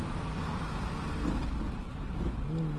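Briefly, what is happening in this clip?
Kia Stinger GT's twin-turbo V6 engine and exhaust, heard from inside the cabin, pulling hard under acceleration.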